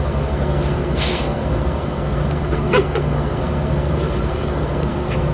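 A baby's short squeal about halfway through, with a brief breathy rustle before it, over a steady low room hum.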